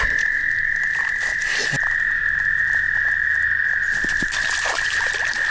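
Frogs calling in a steady, unbroken high trill, with a few faint clicks and rustles.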